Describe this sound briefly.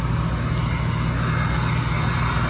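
Handheld heat gun running steadily, its fan motor humming under a constant rush of hot air, as it heat-shrinks window tint film onto a car's rear glass.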